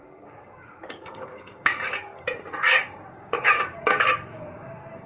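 A metal ladle scraping and clinking against the inside of a pressure cooker as chickpea curry is scooped out into a serving bowl: about six short strokes, roughly a second apart.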